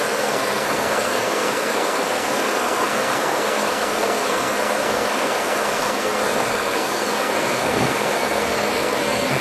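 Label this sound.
hair dryer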